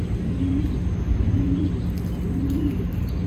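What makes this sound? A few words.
dove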